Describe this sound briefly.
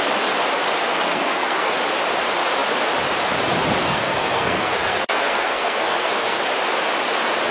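River rapids rushing: a steady, even hiss of fast-flowing water.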